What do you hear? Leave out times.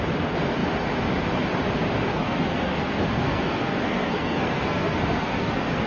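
Steady rush of water pouring over a concrete dam spillway into the basin below.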